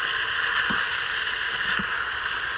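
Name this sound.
frying meat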